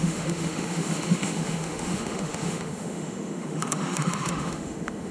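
Steady hiss of rain and wind on the microphone. In the second half come short clicks and rattles from a spinning reel as it is handled and its crank turned.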